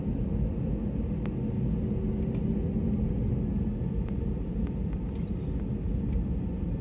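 Steady low rumble in the cabin of an Airbus A321 airliner taxiing after landing, with a few faint clicks.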